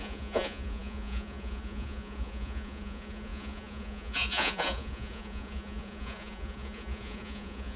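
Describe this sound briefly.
Kitchen chef's knife on a plastic cutting board while an onion is cut: a few faint knife knocks.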